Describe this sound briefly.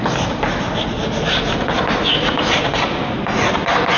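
Chalk writing on a chalkboard: short scratching strokes and taps of the chalk, coming irregularly as words are written.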